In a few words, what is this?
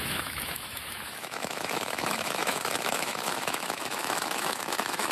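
rain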